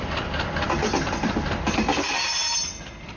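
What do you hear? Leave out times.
Bangladesh Railway intercity passenger coaches rolling past on a curve, their wheels squealing against the rails in steady high tones over the running noise of the train.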